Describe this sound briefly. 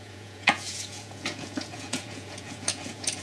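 Scattered metal clinks, knocks and scrapes of a pry bar and tools working at the joint between an engine and its automatic gearbox bell housing to lever them apart.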